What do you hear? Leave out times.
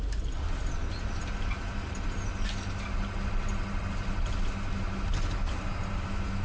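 A steady engine-like drone, like a truck running.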